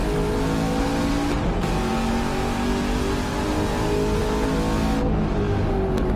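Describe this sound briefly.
Camaro's LS7 V8 engine pulling hard, heard from inside the car, its pitch rising under acceleration.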